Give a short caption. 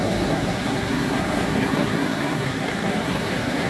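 Iveco EuroStar 440E42 tractor unit's diesel engine idling steadily.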